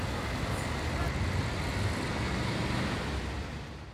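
City street ambience: a steady low rumble of road traffic under a wash of urban noise, fading out toward the end.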